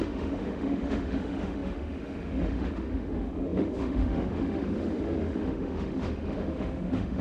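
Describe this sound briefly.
Diesel railcar running on the track as it arrives, a steady low rumble from its engine and wheels with repeated light clicks over the rails.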